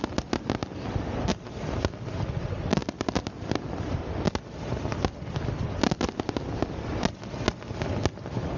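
Aerial fireworks shells bursting: a continuous run of sharp bangs and crackles, bunched in quick clusters, over a steady low rumble.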